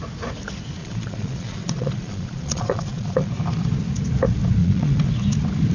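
Scattered small clicks and light rustling from fingers twisting a thin wire around the shank of a small fishing hook, over a low steady hum.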